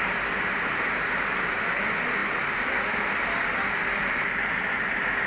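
A steady, even hiss with no separate clinks or knocks in it, like running air or a fan.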